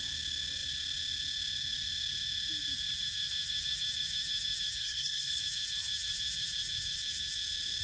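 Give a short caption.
Steady, high-pitched chorus of insects trilling.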